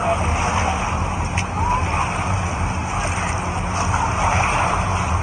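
Shallow seawater washing and trickling among shore rocks, a steady wash of noise.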